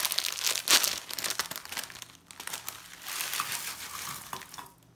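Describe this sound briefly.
A sharp clack as a ceramic bowl lid is set down.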